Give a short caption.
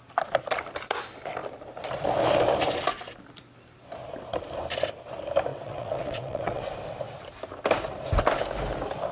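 Clicks and scrapes of die-cast toy cars and a plastic toy car-hauler case being handled.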